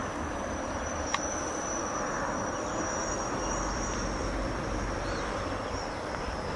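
A continuous high-pitched insect trill, like a cricket's, holding one steady high note over a background hiss, with a few faint clicks.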